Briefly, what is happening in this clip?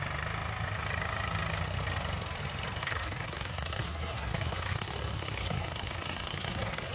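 Diesel farm tractor engine running steadily under heavy load, dragging a land leveller through loose sand hard enough to lift the tractor's front wheels.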